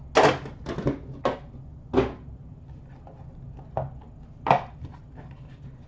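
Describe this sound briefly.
Irregular clicks, taps and knocks as a metal tin box of trading cards is opened and its inner card box handled on a glass counter.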